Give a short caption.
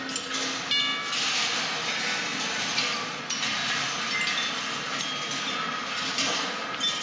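George Rhoads' 1974 Electric Ball Circus rolling-ball sculpture running: balls rattle along wire tracks and knock into its percussion pieces. The result is a continuous busy clatter, with short ringing tones at many different pitches.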